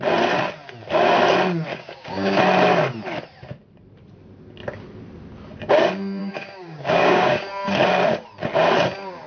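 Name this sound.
stick blender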